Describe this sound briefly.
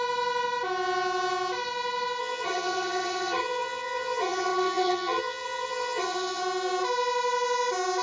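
Dutch fire engine running its two-tone siren.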